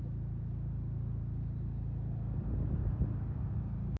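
Motor scooter's engine running steadily at low road speed, heard from the rider's seat with wind and road noise; the sound gets a little louder and rougher about three seconds in.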